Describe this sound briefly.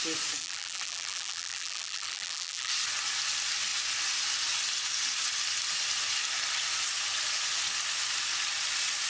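Ground beef, chopped peppers and tomato frying in olive oil in a nonstick pan, sizzling steadily as the raw mince browns. A silicone spatula stirs it through the pan.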